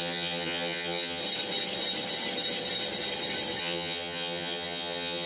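Cylinder boring machine running steadily, its boring bar spinning and cutting inside an engine block's cylinder bore. The sound is continuous and even, with a high-pitched edge over a few steady tones.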